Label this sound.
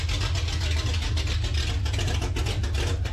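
car engine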